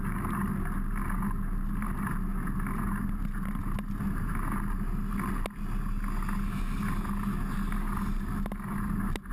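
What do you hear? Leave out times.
Mountain bike riding noise picked up by a camera mounted on the bike: a steady loud rumble of wind and road vibration, with scattered sharp knocks.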